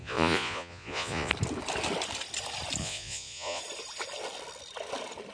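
Water splashing and trickling in irregular bursts.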